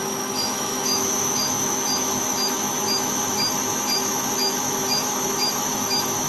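Liebert eXL 200 kVA UPS running with a steady fan noise and short alarm beeps about twice a second. About a second in, a high-pitched whine grows louder as the inverter switches on.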